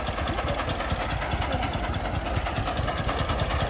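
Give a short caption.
Diesel engine of a công nông, a Vietnamese homemade farm truck, running steadily with a fast, even knocking beat while the loaded truck sits bogged in soft ground.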